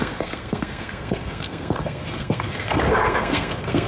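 Footsteps on stone paving slabs, a series of sharp steps about half a second apart, with a louder rustling burst about three seconds in.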